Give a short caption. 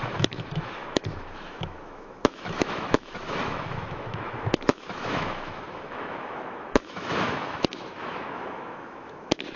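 A 19-shot, 30 mm consumer firework battery (Piromax Sky Flash PXB2211 'Iryd') firing shot after shot.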